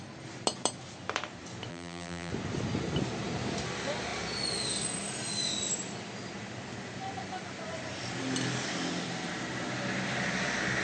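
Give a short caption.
Ball-peen hammer tapping a bent steel ABS sensor ring from a Yamaha NMAX against a steel block to straighten it.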